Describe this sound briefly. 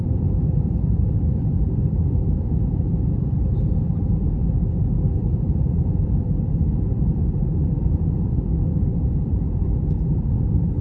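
Steady, loud rumble of an Airbus A321-200 heard from inside the passenger cabin: engine and airflow noise, low and unchanging throughout.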